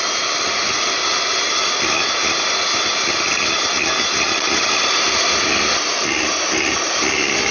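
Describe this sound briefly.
Electric hand mixer with twin beaters whipping egg whites and sugar in a glass bowl into meringue.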